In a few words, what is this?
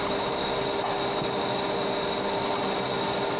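boiler door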